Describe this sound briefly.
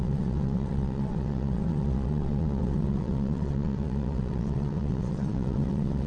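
Airbus A320 airliner's jet engines and cabin noise heard from inside the cabin while taxiing, a steady low rumble.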